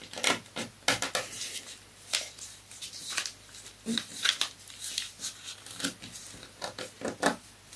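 A sheet of paper being folded and creased by hand: faint, irregular rustles and crinkles as fingers press and slide along the folds.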